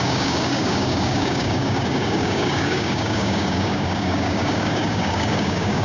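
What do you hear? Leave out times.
Engines of a pack of dirt-track modified race cars running together in formation at slow pace speed, a loud, steady low drone with no sharp revving.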